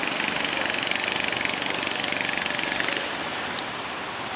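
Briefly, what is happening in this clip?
Fishing boats' engines running amid a loud rush of surf and wind noise.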